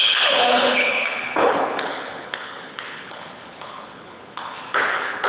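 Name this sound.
table tennis ball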